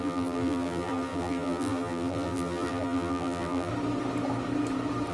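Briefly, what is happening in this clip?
A steady low equipment hum, with a few faint ticks scattered through it.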